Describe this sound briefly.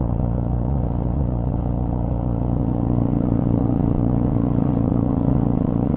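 Motorcycle engine running steadily under way.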